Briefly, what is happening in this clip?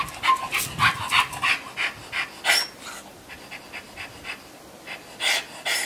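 A dog panting with its mouth open.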